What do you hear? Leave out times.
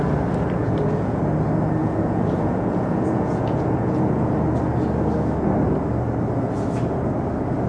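Steady low drone of heavy mining machinery and haul truck engines working across an open-cut pit, with no break or change.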